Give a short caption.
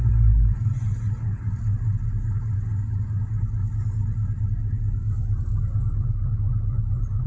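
Steady low rumble of car engine and road noise heard from inside a moving car's cabin.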